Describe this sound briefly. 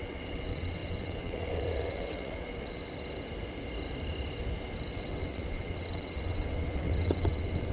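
A frog calling at night.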